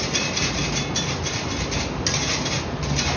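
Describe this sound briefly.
A wire whisk scraping round and round inside a fine-mesh strainer, pushing flour and cocoa through into a stainless steel bowl: a run of quick, scratchy strokes, with a few sharper clicks.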